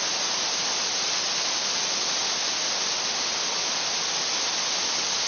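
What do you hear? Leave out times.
Wind moving through the pine trees: a steady, even hiss of the forest canopy.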